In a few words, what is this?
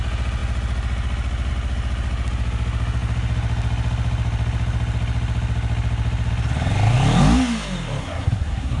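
motorcycle engine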